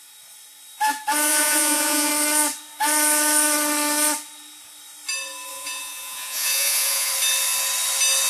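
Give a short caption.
Norfolk and Western 475's steam whistle blowing a string of long and short blasts, with steam hiss.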